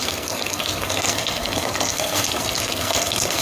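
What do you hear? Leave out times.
Whole fish frying in oil in a pan with garlic and bay leaves.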